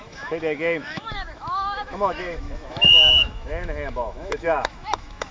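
A referee's whistle blows one short, steady blast about halfway through, louder than anything else. Around it, players and spectators call out across the field, and a few sharp taps come near the end.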